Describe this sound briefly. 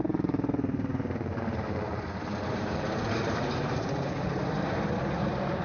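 UH-60 Black Hawk helicopter flying low overhead: rapid beat of the rotor blades over the twin turboshaft engines.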